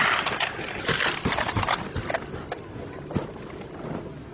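Gunfire in close combat: the loud echoing tail of a shot or burst, then a rapid, irregular clatter of sharp cracks and knocks for about two seconds that thins out to a few scattered cracks.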